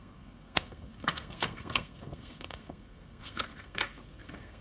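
Paper instruction leaflet and cardboard headphone box being handled: faint, irregular clicks and rustles of paper and card.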